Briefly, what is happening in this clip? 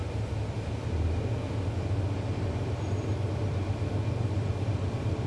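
Cummins ISL9 diesel engine of a 2011 NABI 40-SFW transit bus, heard from aboard the bus: a steady low rumble with no clear change in engine speed.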